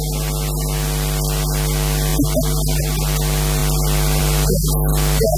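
Steady electrical mains hum with a stack of evenly spaced overtones, growing slightly louder.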